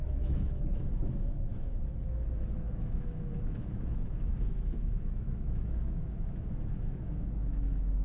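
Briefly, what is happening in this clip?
Scania OmniCity city bus under way, heard from the driver's seat: steady low engine rumble and road noise.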